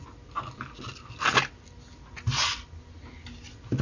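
A few faint, short scrapes and rubs as an LED clock display board is pressed by hand into a clear acrylic enclosure, with a small click near the end.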